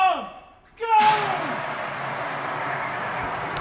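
A shouted call, then about a second in the two CO2 fire extinguishers powering a home-made chair vehicle are let off: a sudden, loud gas hiss that keeps going steadily.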